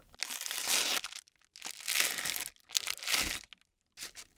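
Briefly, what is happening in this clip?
Crinkling plastic wrapper being torn off a convenience-store triangle kimbap.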